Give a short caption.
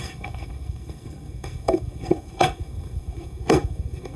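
Plastic container and lid being handled on a table: scattered soft knocks and rubs.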